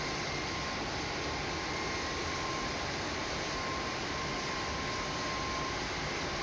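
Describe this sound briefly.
Aluminium alloy rod breakdown (wire drawing) machine running at production speed: a loud, steady mechanical noise with a few faint whining tones that fade in and out.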